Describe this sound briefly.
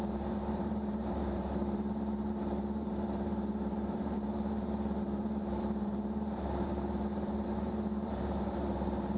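Single-engine propeller plane's engine and propeller running steadily in flight, a constant drone with no change in power.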